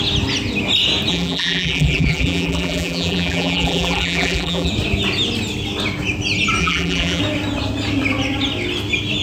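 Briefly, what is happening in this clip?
A flock of Australorp chickens clucking and calling all through, many birds at once.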